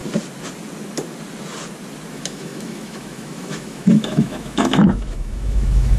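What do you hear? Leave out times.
Workbench handling of a knife blade being set upright in a bench clamp: faint clicks and taps.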